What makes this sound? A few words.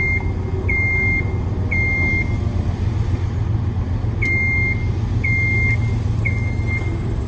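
lift alarm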